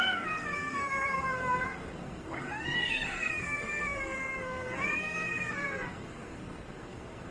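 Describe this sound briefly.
Domestic cat yowling at another cat in a standoff before a fight: two long, drawn-out calls.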